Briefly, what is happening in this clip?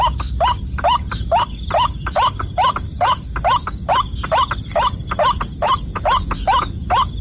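White-breasted waterhen call.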